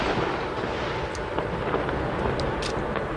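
Rumble of large aerial firework shell bursts rolling on and slowly fading, with a few faint, scattered pops from smaller shells.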